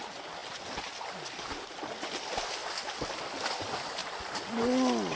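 Swimmers splashing in a small plastic-lined pool, with water pouring in from a pipe as a steady rushing hiss and scattered sharp splashes. Near the end a voice gives one long drawn-out shout that rises and falls.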